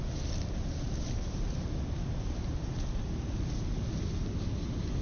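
Loud, steady rumbling rush of wind buffeting the camera microphone, with faint rustling of footsteps through leaf litter and undergrowth.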